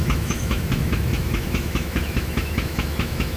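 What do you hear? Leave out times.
Freight train rolling by with a steady low rumble and fast, even clicking of wheels over the rails.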